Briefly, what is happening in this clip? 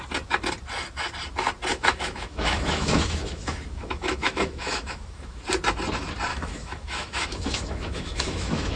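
Pencil scratching on a planked wooden model-ship hull, many short faint strokes, as the square gun-port holes of a paper template are traced onto the wood.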